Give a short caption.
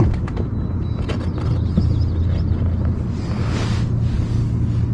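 Small electric motor on the kayak humming steadily, with a few knocks of handling against the hull.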